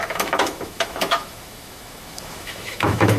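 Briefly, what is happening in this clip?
Scattered light clicks and knocks as an old corded desk phone is handled and its handset lifted off the cradle. The line is dead, with no dial tone, because the building has no power.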